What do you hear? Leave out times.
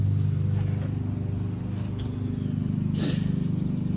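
Vehicle engine idling with a steady low hum.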